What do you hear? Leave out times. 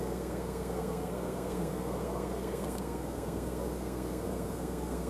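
Small passenger boat's engine running steadily under way, a constant low drone with a steady hum that does not change in pitch or loudness.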